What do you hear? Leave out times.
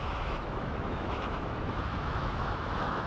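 Loud steady wind rushing over the camera microphone under an open tandem parachute, rising and falling in gusts as the canopy banks through steep turns.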